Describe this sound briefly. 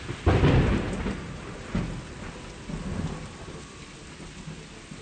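Thunderstorm.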